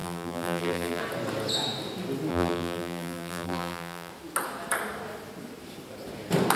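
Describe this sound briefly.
Voices talking in a large, echoing sports hall, with a few short, sharp clicks of table tennis balls.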